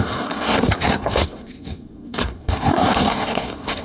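Thin cardboard blind-box packaging being torn open by hand along its perforated flap: irregular rustling and tearing with several short sharp clicks.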